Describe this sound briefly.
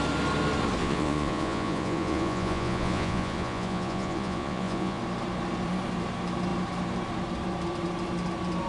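Volvo B10L bus diesel engine and ZF automatic driveline heard from inside the cabin, running steadily under way. Its whining tones fall in pitch as the bus slows, and it settles to a quieter drone.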